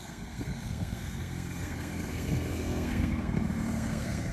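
Large-scale radio-controlled aerobatic model airplane's engine and propeller running as it passes low over the runway, growing louder to a peak about three seconds in and then easing off.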